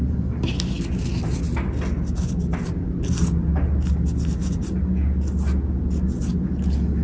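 A cleaning wipe rubbing over an iPhone's glass camera lenses: a run of short, scratchy wiping strokes, starting about half a second in and stopping just before the end.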